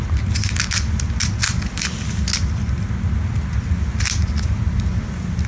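Small 30 mm plastic 3x3x3 puzzle cube with a standard 3x3 mechanism clicking as its layers are turned by hand: a run of sharp, irregular clicks, clustered most thickly about a second in.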